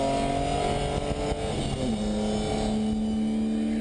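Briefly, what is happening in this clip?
BMW E30 325is straight-six engine at wide-open throttle, heard from inside the cabin, its pitch climbing steadily as the car accelerates.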